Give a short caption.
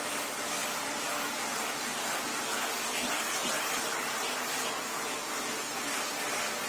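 Vacuum cleaner running steadily, its nozzle being brushed over a dog's coat.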